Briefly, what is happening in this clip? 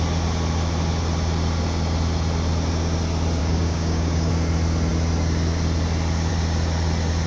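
Steady drone of a small propeller plane's engine and propeller heard from inside the cabin in flight: a deep, constant hum with air rushing over the airframe.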